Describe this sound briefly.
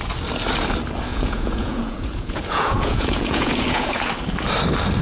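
Wind rushing over the microphone, with tyre noise on dirt and the rattle of a mountain bike descending a trail.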